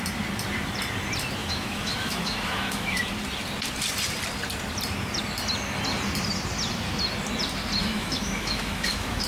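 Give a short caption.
Outdoor ambience.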